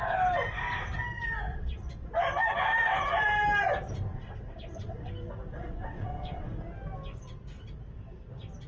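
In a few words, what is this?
rooster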